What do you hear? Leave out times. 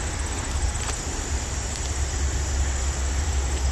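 Insects chirping, faint and steady, over a low steady hum.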